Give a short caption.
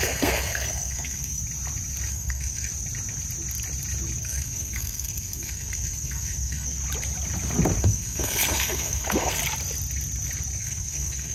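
A hooked smallmouth bass splashing and thrashing at the water's surface beside a kayak, in short irregular bursts during the fight, over a steady high insect drone.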